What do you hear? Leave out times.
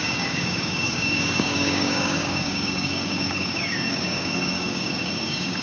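Steady outdoor background: a low rumble like a distant engine, under a steady high-pitched tone.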